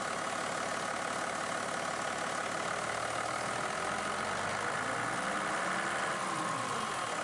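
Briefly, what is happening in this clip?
Komatsu FD40-5 forklift's diesel engine idling steadily.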